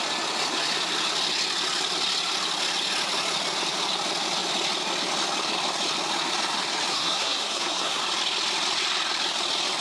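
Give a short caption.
A Montreal Locomotive Works MX627 diesel-electric locomotive working under load as it hauls a passenger train, heard from a carriage window behind it: a steady, loud engine sound mixed with wind and rolling noise.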